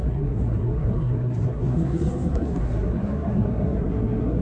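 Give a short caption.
Audi TT RS turbocharged five-cylinder engine from inside the cabin, pulling in fourth gear under power, its pitch rising steadily as the revs climb from about 3,900 to 4,800 rpm.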